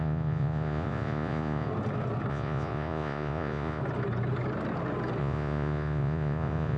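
WZT-2 armoured recovery vehicle driving across rough ground: its V-55 V12 diesel engine running under load with a steady, loud low drone, mixed with the noise of its tracks.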